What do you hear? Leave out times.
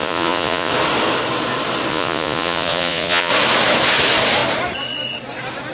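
Steady loud rushing hiss of a fire hose spraying water onto a burning shop, with voices underneath.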